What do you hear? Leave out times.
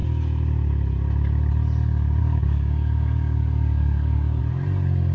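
Can-Am Maverick X3's turbocharged three-cylinder engine idling through an Evolution Powersports full exhaust, close up and steady.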